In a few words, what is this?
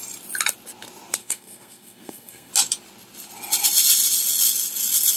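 drill pen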